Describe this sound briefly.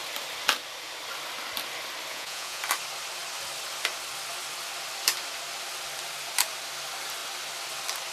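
Powder blush and highlighter compacts being set down one by one into a vanity drawer: a dozen or so sharp, light clicks and taps at irregular intervals, over a steady hiss.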